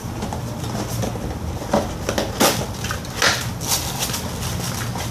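A small cardboard box being opened by hand: light scraping and handling of the paperboard, with three sharp snaps or taps of the lid and flaps in the middle.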